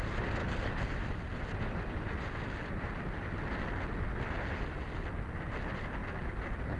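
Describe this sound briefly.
Wind rushing over the onboard camera of a Skysurfer RC foam glider while its electric pusher motor is off.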